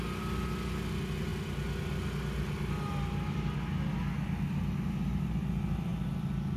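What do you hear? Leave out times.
Engines of commercial stand-on zero-turn lawn mowers running steadily at working speed, a constant low drone that swells slightly now and then as the machines move around.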